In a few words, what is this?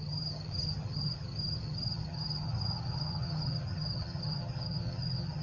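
cricket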